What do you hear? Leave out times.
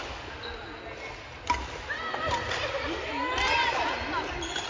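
Badminton rally sounds in a large hall: rackets striking shuttlecocks as sharp, scattered clicks.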